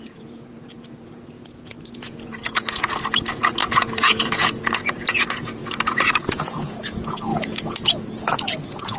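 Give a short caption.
Hand pop-rivet tool setting rivets through PVC pipe.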